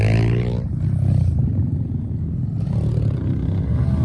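Small pit bike engine revving as the bike pulls away close by, its pitch rising and falling. After about a second it gives way abruptly to a quieter, more distant engine drone.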